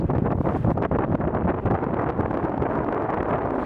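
Wind buffeting the microphone over choppy open water: a rough, uneven rumble with many faint crackles.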